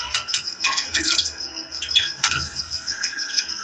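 Light clicks and taps of a spoon and fingers against a glass plate as milk is worked into crumbled bread by hand, over a steady high pulsing chirp in the background.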